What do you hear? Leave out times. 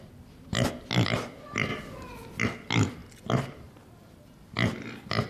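A pig grunting over and over.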